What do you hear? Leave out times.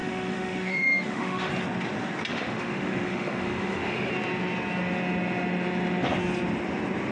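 Rear-loading garbage compactor truck running steadily with its hydraulics engaged, giving a constant low hum.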